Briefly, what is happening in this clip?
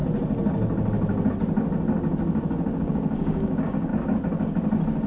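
Inside a ZiU-682G trolleybus in motion: a steady rumble of the running gear and road with scattered rattles. A whine from the electric drive rises and falls in pitch a couple of times as the trolleybus changes speed.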